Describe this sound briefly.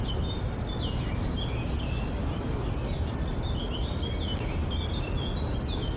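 Small birds chirping and twittering in many short high calls.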